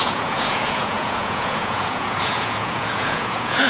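Footsteps of a person running on grass over a steady rushing noise, with a short breathy sound near the end.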